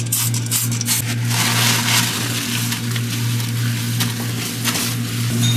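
Cleaner sprayed in a few quick squirts, then a paper towel wiping across a glass fridge shelf, over a steady low hum.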